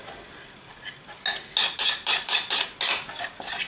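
A metal spoon clinking and scraping against glass as melted mozzarella is scraped from a glass cup into a glass bowl. After a quiet start it runs about four sharp clinks a second for roughly two seconds.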